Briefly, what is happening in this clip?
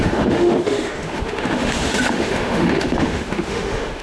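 Mountain bike ridden down a rough, rocky trail: a steady rush of tyre noise with frequent sharp knocks and rattles from the bike.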